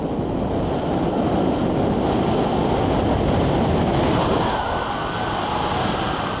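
Wind rushing and buffeting over an action camera's microphone in tandem paragliding flight. It builds to its loudest about three to four seconds in, then eases off.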